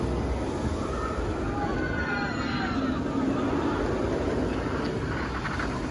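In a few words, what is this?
roller coaster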